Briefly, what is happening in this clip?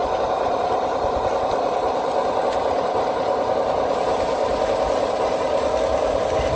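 Radio-controlled scale Caterpillar D9 crawler tractor running under its own small engine, which holds a steady drone as the model crawls along towing a loaded log trailer.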